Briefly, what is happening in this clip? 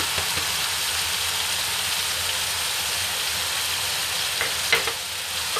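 Marinated chicken pieces sizzling steadily as they fry uncovered in an oiled pan over high heat.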